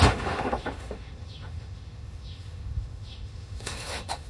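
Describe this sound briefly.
Shovelfuls of earth landing in a grave onto the casket.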